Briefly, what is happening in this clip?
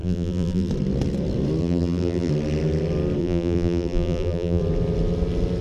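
Onboard sound of a CG 300 class race motorcycle's engine at full throttle. Its pitch climbs through each gear and drops back at each shift, over steady wind rush.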